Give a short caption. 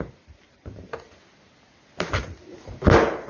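Hand embroidery on cloth stretched taut in a wooden hoop: a needle pushed through the drum-tight fabric and thread pulled after it, making irregular sharp taps and thumps.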